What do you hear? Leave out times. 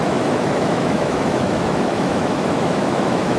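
Heavy rain pouring down, a loud steady hiss with no breaks.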